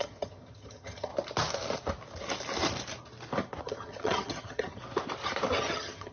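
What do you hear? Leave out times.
Trading card pack wrappers being torn open and crinkled by hand.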